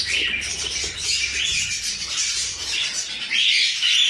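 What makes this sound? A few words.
budgerigar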